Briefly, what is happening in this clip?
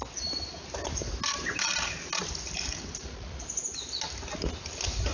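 A hand net worked through shallow pond water: water swishing and dripping, with scattered sharp clicks and rattles of wet gravel in the mesh.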